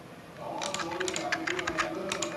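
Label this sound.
keyboard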